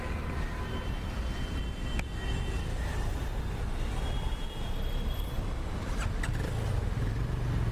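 City road traffic: a steady low rumble of passing cars and motorbikes, heard while riding along the road.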